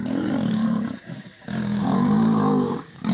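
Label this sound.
lion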